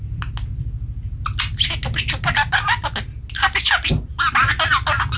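Male budgerigar chattering: a fast, scratchy stream of clicks, chirps and speech-like warbling, in two runs starting about one and a half seconds in and again about three and a half seconds in. A steady low hum lies underneath.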